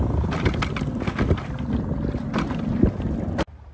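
Choppy lake waves splashing and slapping against a canoe's hull, with wind buffeting the microphone. The sound cuts off abruptly about three and a half seconds in, leaving only quiet ambience.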